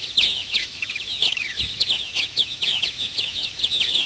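Purple martins calling at a nest colony: a steady run of quick, downward-sliding chirps, several a second.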